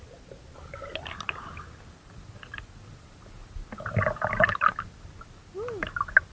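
River water splashing and gurgling close to the microphone in a few short bursts, the loudest about four to five seconds in.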